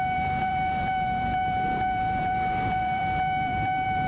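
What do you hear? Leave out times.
Electric commuter train running along the line with a low rumble, under a steady high tone held throughout.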